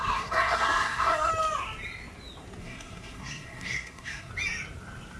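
A rooster crowing once, a single pitched call lasting about a second and a half, followed by a few short calls a couple of seconds later.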